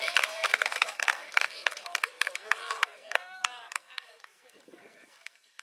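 A group of teenage girls chattering and calling out, with scattered sharp claps, dying down about four seconds in.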